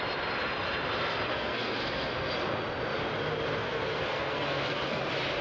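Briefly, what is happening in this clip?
Jet engines of a Boeing 767 freighter on final approach: a steady rush with a faint high whine. It grows louder as the aircraft passes closest.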